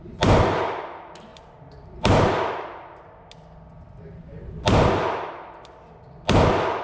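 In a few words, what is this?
pistol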